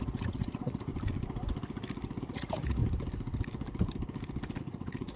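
Small boat engine running steadily with a fast, even pulsing.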